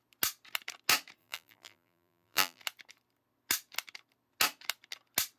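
A Police .45 toy cap pistol firing a ring of 8-shot plastic caps, about six sharp cap bangs at uneven intervals with lighter clicks between them. The repaired gun is advancing the ring from cap to cap and firing again.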